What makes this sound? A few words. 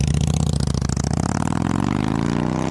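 motorcycle engine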